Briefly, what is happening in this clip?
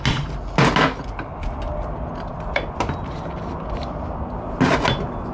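Steel ball-peen hammer knocking on an air-cooled VW connecting rod to unseat it from the crankshaft journal, with the rod nuts left on to protect the studs.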